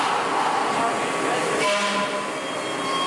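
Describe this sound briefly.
Breda A650 subway train pulling out of the station.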